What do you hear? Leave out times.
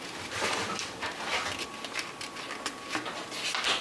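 A sheet of paper being folded by hand on a tabletop: the paper rustles and slides, with many sharp, crisp taps as the creases are pressed down.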